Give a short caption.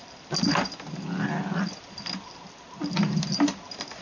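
Cats playing on a cat tower.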